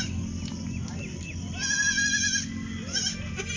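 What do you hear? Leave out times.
Young goat kid bleating, a high call repeated several times.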